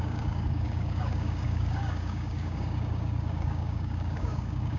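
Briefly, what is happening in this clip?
Boat motor running steadily, a constant low hum.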